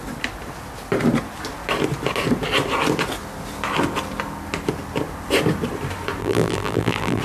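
A plastic trim tool and fingers pushing a dash cam power wire in behind a car's rubber door weather seal and plastic trim: irregular clicks, taps and rubbing, starting a little over half a second in, with the loudest knock about six seconds in.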